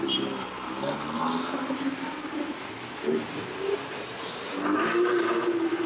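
Ferrari supercar engines running at low speed as the cars roll slowly past, louder again about four and a half seconds in as the next car comes through.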